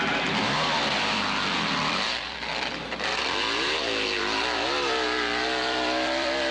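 Competition hillclimb motorcycle engine revving hard on the climb. Its pitch rises and falls with the throttle, then holds high near the end, and the sound dips briefly about two seconds in.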